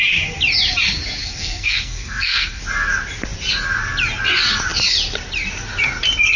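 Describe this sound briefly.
Small birds chirping.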